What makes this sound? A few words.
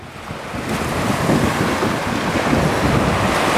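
wind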